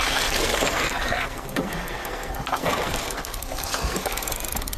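Water splashing and sloshing at the surface as a small hooked mahi-mahi thrashes beside the boat, in many small irregular splashes over a low rumble.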